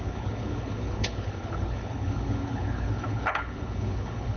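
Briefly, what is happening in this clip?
A steady low machine hum.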